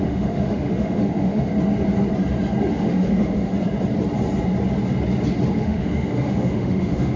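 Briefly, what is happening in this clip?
Bombardier R179 subway car with MITRAC AC traction running along the track.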